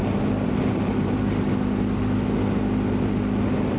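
BMW R1250 GS motorcycle's flat-twin boxer engine running at a steady cruising speed, an even drone with road and wind noise under it.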